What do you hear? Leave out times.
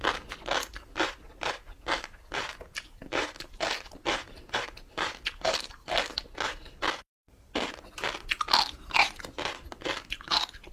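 Close-miked chewing of flying fish roe.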